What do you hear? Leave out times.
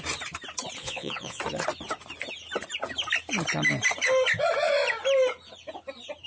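Young samurai-breed chickens clucking, with frequent small knocks and rustles as a bird is handled.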